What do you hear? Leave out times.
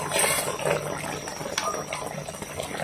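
Liquid simmering in a pan of fish, onions and green chillies.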